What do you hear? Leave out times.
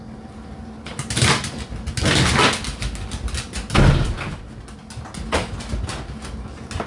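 Whirlpool dishwasher running through its final rinse: a low steady hum with irregular clicks and knocks scattered throughout, and a few longer rattly stretches.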